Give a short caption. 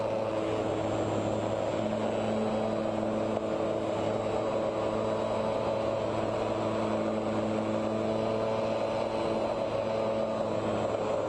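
HobbyZone Super Cub RC plane's electric motor and propeller running steadily in flight, heard from a camera mounted on the plane.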